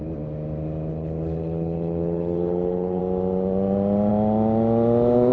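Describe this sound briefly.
Triumph Street Triple RS 765's inline three-cylinder engine through an SC Project S1 exhaust, accelerating through the gears: the note climbs in pitch, drops back at each shift, and climbs again, several times over.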